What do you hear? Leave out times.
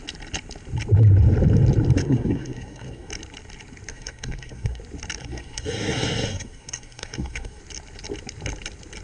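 A diver breathing through a scuba regulator underwater: a short hiss on each inhale.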